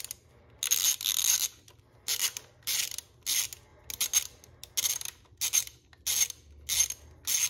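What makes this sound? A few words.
ratchet wrench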